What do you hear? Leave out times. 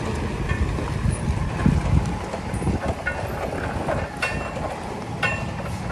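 Medium-duty tow truck's engine running steadily at low speed while it pulls a forklift hooked up by its rear, with scattered clicks and knocks over the top.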